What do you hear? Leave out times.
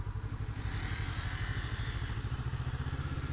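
Motorcycle engine running as the bike is ridden along.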